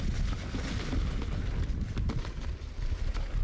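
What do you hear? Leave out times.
Wind buffeting the microphone of a chest-mounted camera on a mountain bike riding fast downhill, mixed with the tyres rolling over a leaf-covered dirt trail and the bike's frame and parts rattling.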